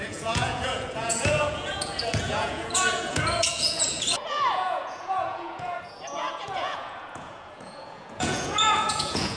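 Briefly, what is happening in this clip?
Basketball game sounds echoing in a gymnasium.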